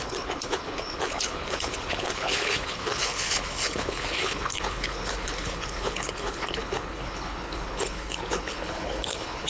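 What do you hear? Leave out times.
A person chewing a mouthful of rice and stir-fried vegetables close to the microphone.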